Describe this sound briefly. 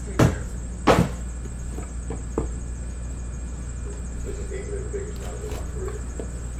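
A few short knocks and scuffs.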